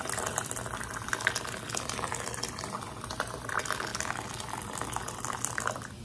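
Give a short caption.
Boiling water pouring in a stream into a glass bowl of long-grain rice, splashing and fizzing as the bowl fills.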